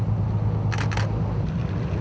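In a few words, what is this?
camera shutter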